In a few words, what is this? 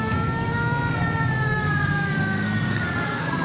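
siren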